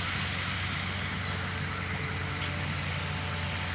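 Stream water flowing steadily, an even rush of running water.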